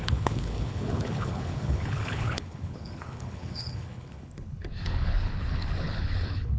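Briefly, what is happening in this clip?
Spinning fishing reel being wound in on a feeder rod.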